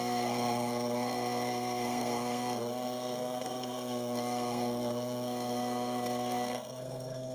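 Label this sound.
hum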